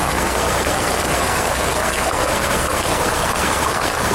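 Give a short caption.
Steady rushing of a creek running over rocks.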